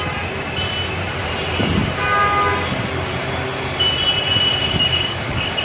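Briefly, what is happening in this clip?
Steady road-traffic rumble with vehicle horns tooting several times.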